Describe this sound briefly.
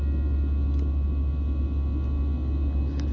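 Jet airliner cabin noise beside a wing-mounted turbofan engine: a loud, steady rumble with a constant whine of engine tones.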